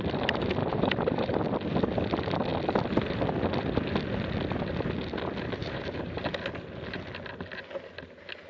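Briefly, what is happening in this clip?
Bicycle ridden fast down a gravel track, with wind buffeting the action camera's microphone over the tyre rumble.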